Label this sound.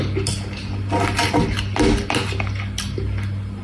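cutlery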